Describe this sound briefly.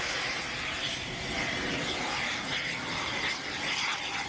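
Hybrid rocket motor (paraffin/ABS fuel grain burning with oxygen) firing with a steady, loud, rough rushing roar of exhaust, its graphite nozzle already blown out so the chamber vents straight through the open bottom.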